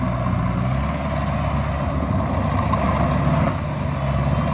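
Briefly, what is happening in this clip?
Bobcat T650 compact track loader's diesel engine idling steadily.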